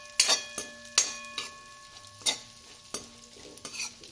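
Chopped almonds and cashews sizzling as they fry in hot ghee in a metal kadhai, with a spatula scraping and clinking against the pan in irregular strokes as they are stirred.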